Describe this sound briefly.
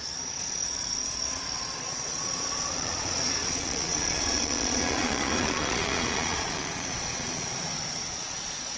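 Align T-Rex 450 SE electric RC helicopter flying low, its motor and rotor head giving a steady high-pitched whine.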